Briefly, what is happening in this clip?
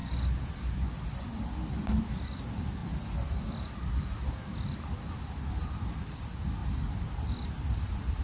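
Crickets chirping.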